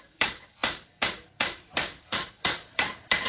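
Hammer striking a steel sleeve driver, driving a cylinder sleeve down into a four-cylinder Cummins engine block. There are about a dozen even, metallic blows, roughly two and a half a second, each with a brief ring. The last one, near the end, is lighter.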